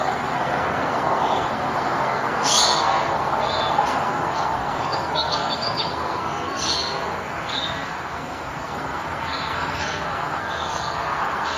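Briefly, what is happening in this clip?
Many birds chattering at sunrise: short chirps and whistles scattered all through, over a steady background noise.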